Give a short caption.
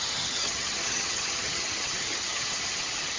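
Bench belt sander running steadily while a painted pallet-wood block is pressed onto the belt and sanded.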